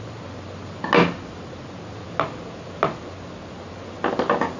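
Metal scissors handled and set down on a table: a sharp clack about a second in, two lighter clicks, then a quick rattle of small clicks near the end.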